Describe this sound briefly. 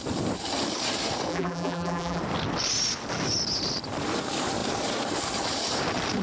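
Wind rushing over the microphone of a handheld Flip camcorder carried down a ski slope: a loud, constant noise that rises and falls.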